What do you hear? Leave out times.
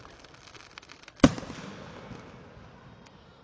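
Aerial fireworks shells bursting.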